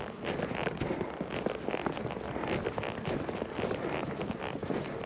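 Footsteps crunching through snow at a steady walking pace, about two steps a second, over dense crackling.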